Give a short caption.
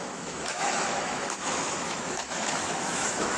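Ice hockey play: skate blades scraping the ice, with a few sharp clicks of sticks and puck over the rink noise.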